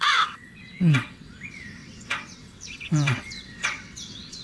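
Crow cawing: one loud, harsh caw just after the start, then two weaker caws that drop in pitch about one and three seconds in. Small birds chirp high in the background.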